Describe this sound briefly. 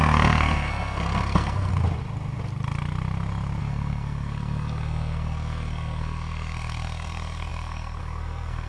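ATV engine running as the quad plows snow with a front blade.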